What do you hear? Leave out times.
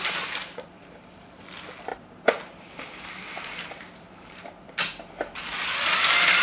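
Vintage 9V Lego train motors whirring and wheels rattling over the plastic track, growing louder and fading several times as trains pass close by, with sharp clicks in between.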